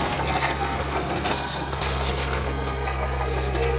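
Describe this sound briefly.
Komatsu D31P bulldozer's diesel engine running steadily, with many short clicks and knocks throughout.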